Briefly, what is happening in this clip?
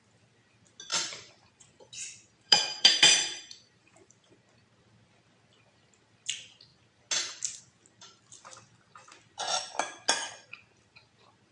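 Metal spoon and fork clinking and scraping against a plate while eating, in short irregular clinks.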